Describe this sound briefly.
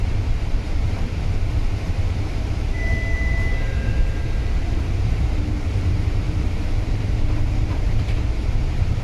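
Volvo B9TL double-decker bus running, a steady low rumble of engine and road noise.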